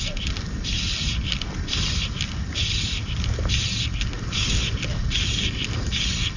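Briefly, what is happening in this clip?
Fly line being stripped in by hand through the rod guides.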